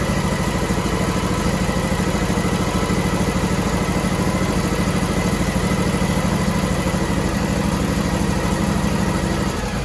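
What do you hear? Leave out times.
Briggs & Stratton 21 hp air-cooled V-twin engine, fitted to an outboard, running steadily on its newly replaced governor.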